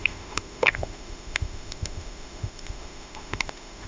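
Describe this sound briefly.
Water sloshing and bubbling against a camera held underwater at the surface.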